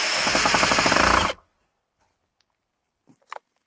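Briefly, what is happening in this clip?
Bosch cordless drill running, driving screws through a steel corner bracket into pine boards.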